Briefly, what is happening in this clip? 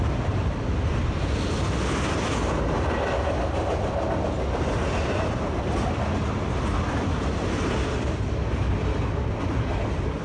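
Double-stack intermodal freight trains rolling past: a steady rumble and clatter of wheels on rail.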